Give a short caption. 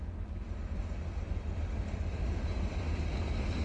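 Diesel freight locomotive approaching and passing.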